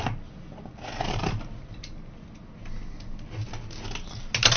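A small blade slitting the packing tape along a cardboard case's seam: a few short cutting strokes, the loudest near the end.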